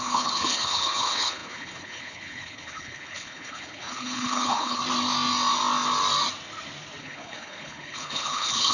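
Valve of a motorcycle cylinder head being hand-lapped into its seat with emery grinding compound. The stick is spun hard between the palms, giving a gritty grinding rasp with a steady hum in it, in three spells of about two seconds with quieter pauses between.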